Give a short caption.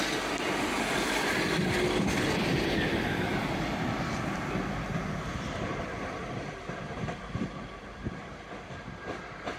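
Northern Class 150 diesel multiple unit pulling away and passing close, its diesel engines running under power and its wheels knocking over rail joints and points.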